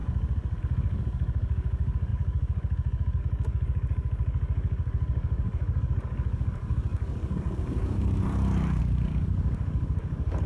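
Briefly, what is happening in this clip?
Scooter engine running steadily during a ride, with wind rushing over the microphone and a steady high whine.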